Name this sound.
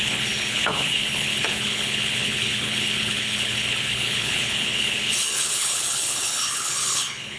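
table saw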